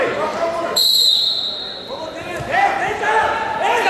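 A referee's whistle gives one sharp, high, steady blast about a second in and rings on briefly in the large hall, restarting the wrestling bout. Voices shout around it, loudest in the second half.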